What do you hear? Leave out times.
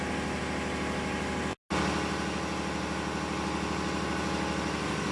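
Steady drone of running ship's engine-room machinery, several constant hum tones with no change in speed.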